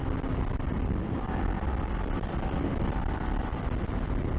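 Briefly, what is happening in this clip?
Kawasaki Z400 motorcycle's parallel-twin engine running through its stock muffler at riding speed, heard from the rider's seat.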